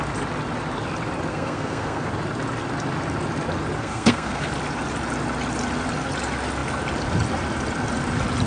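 Steady low rumble of a small fishing boat on the water, with one sharp click about halfway through.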